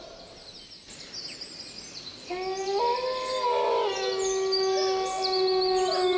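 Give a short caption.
A chorus of howling: several long, overlapping calls that slide down in pitch.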